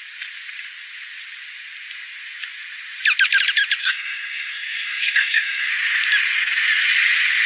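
Small songbirds calling: a quick run of sharp, high chip notes about three seconds in, then a few shorter notes later, over a soft hiss that grows toward the end.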